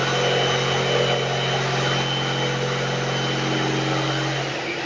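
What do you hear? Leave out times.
Electric jigsaw cutting holes in the wooden top of a speaker box.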